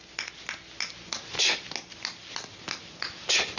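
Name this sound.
juggling balls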